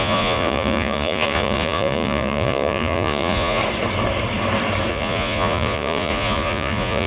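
Coconut-milk sauce with chunks of tuna simmering in a pot: a faint, steady bubbling with a few soft pops about one and two and a half seconds in.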